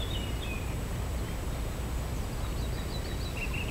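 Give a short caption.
Wild birds calling intermittently, short chirps and trills scattered throughout, over a steady low background rumble.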